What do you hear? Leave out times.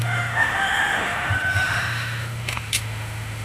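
A rooster crowing again and again, about four drawn-out crows, with a few sharp clicks between them and a steady low hum underneath.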